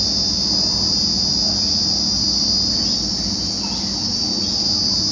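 A steady, unbroken high-pitched drone with a faint low hum beneath it; the hand-stitching itself makes no distinct sound.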